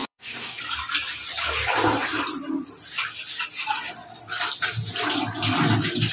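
Tap water running onto a steel plate in a stainless steel sink as dishes are washed by hand, with repeated light knocks and clinks of steel utensils. The sound drops out completely for a moment just after the start.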